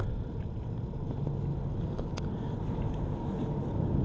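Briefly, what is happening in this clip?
Steady low rumble of road traffic on the bridge overhead, with a few sharp clicks and knocks from gear being handled on the kayak.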